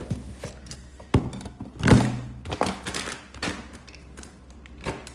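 Scattered knocks and clicks at an irregular pace, the loudest about one and a half seconds in.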